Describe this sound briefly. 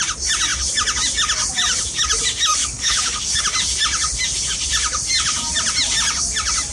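Black-hooded oriole nestlings begging at the nest.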